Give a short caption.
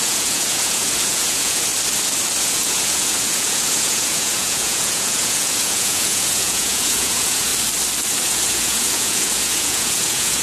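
Torrential rain falling steadily on grass and asphalt paths: a continuous, even hiss with no letup.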